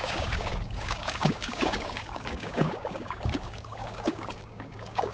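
Water splashing and gurgling as a hooked tautog thrashes at the surface beside a kayak and is grabbed by hand. A run of sharp splashes that eases somewhat in the second half.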